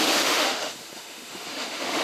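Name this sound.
snowboard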